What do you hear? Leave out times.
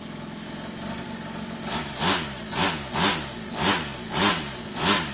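MiniMoto pocket bike's 48cc two-stroke engine idling steadily on its freshly cleaned and adjusted carburettor.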